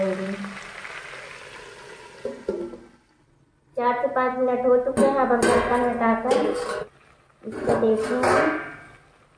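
Chicken feet and tomatoes sizzling in hot mustard oil in an aluminium kadhai. About three and a half seconds in come loud clanks and scraping, with pitched squeals, as the pan is covered. The noise fades near the end.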